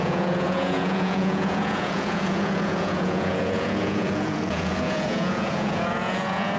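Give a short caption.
A pack of 1600cc banger racing cars running hard together around the oval, several engines revving at once, their pitches rising and falling against each other over a steady wash of engine and tyre noise.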